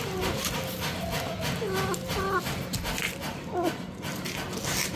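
Kittens mewing: a few short, high mews that fall in pitch, over a faint steady low hum.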